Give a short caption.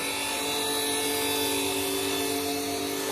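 Steady machine hum holding several even tones, with no change in pitch or level.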